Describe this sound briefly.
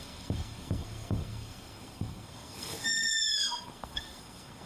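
A dry-erase marker on a whiteboard makes a few short taps as dashes are drawn.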